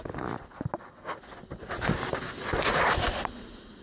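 Handling noise from a phone being picked up and moved by hand: scattered clicks and knocks, with a longer rubbing, scraping rustle about three seconds in.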